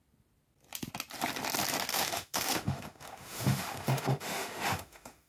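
Crinkling of sealed LEGO Minifigures foil blind bags as one is pushed back into the cardboard display box among the others, with a few soft knocks against the box. It starts about half a second in and dies away near the end.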